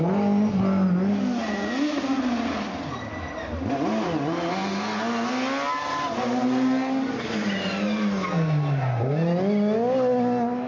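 Rally cars taking a tight hairpin one after another: a BMW M3 E30, then a Fiat Grande Punto S2000 and a Peugeot 206. Each engine's pitch drops under braking into the bend and climbs again through the gears as it accelerates out, with tyres squealing.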